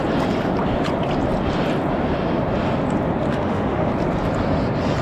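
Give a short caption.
Water sloshing and splashing as a freshly killed, bleeding fish is swished and rinsed by hand in shallow lake water, over steady wind noise on the microphone.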